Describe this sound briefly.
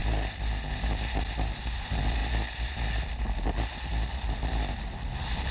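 Wind rush and engine sound from a BMW R1150GS Adventure's boxer twin riding at speed down a corrugated dirt road. Wind buffets the bike-mounted microphone, with steady small jolts from the road.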